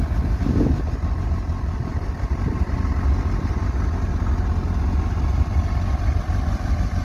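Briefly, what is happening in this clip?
2008 Honda CBF1000 inline-four motorcycle engine started on the electric starter, catching at once and settling into a steady idle. A few faint knocks a little past the two-thirds mark.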